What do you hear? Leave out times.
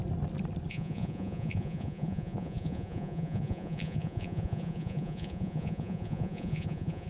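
Rice grains being stirred and scraped around a hot metal wok while dry-roasting, with scattered light crackles and ticks over a steady low hum.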